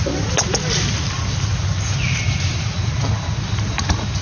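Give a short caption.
Two sharp clicks or snaps.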